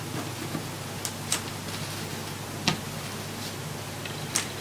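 A handful of faint, light ticks of stiff wafer paper strips being handled and woven by hand on a tabletop, spaced irregularly.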